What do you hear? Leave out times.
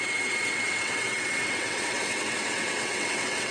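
Handheld hair dryer blowing steadily with a high whine, drying wet paint on watercolour paper.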